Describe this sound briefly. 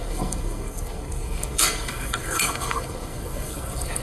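Metal cutlery clinking and scraping against a metal serving tray and plates.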